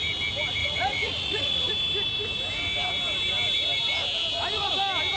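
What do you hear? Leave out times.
Horns of a motorcycle convoy sounding together: several steady high blaring tones with a rapid beeping horn among them, over the rumble of the motorcycles and people's shouting voices.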